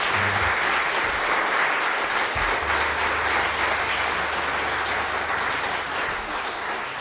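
Audience applauding, many hands clapping at once, easing down slightly near the end.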